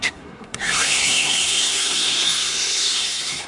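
Cordless drill-driver with a Torx T30 bit undoing a mirror mounting bolt in a car door: after a couple of clicks it spins up to a steady whine for about three seconds, stops briefly, then starts again near the end.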